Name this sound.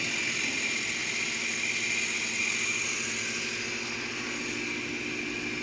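paper machine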